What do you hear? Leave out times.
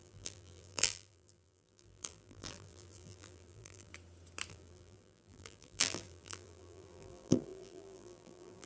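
OnePlus One's back cover being pried off with a plastic protractor run around its edge: a handful of sharp, irregularly spaced clicks and snaps as the cover's clips let go, with softer ticks and scrapes between.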